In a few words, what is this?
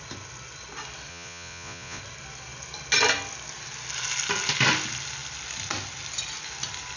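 frying food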